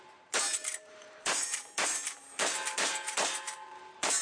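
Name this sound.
rifle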